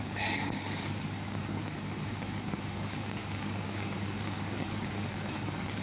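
Steady hiss and low hum of an old film soundtrack, with a brief soft noise and a single sharp click just under half a second in.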